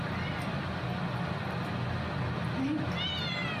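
Domestic cat meowing: a faint short call about half a second in, then a louder meow falling in pitch near the end. Underneath, the steady hiss of water running from a bathroom sink faucet.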